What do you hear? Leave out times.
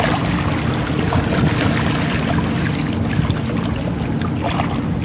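Steady low engine hum of a vessel under way on the river, over water splashing and lapping against hulls.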